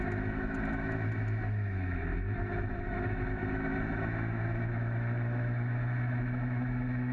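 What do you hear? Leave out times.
Small two-stroke motorized-bicycle engine running under way.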